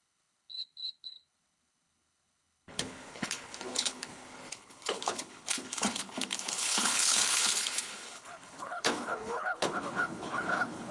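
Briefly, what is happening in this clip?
Canada geese honking, a flock calling again and again.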